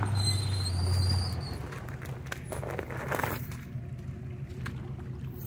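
Car engine revving hard under load, with a high whine over it, as the vehicle tries to rock its way out of deep mud. The revs drop after about a second and a half and the engine runs on more quietly.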